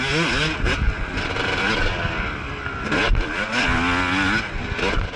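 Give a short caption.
Yamaha YZ250's single-cylinder two-stroke engine being ridden hard.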